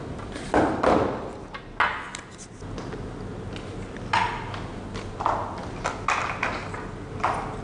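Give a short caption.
Metal hardware and the device being handled and set down: a string of short clinks and knocks.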